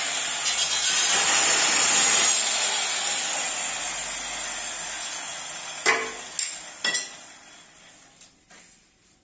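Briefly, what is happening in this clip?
Handheld electric tile cutter with a small disc cutting a ceramic tile: a loud grinding whine with a high steady tone.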